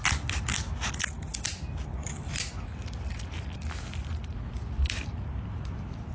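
Raw lobster tail shells being cracked open by hand: a handful of sharp crunching snaps, most of them close together in the first two and a half seconds, with one more about five seconds in.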